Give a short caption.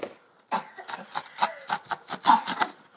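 Cardboard packaging being torn open by hand.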